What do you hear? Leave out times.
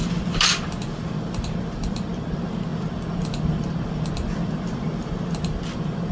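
Hunter 36-inch Comfort Breeze ceiling fan running on high speed: a steady low motor hum with a light rush of air from the blades.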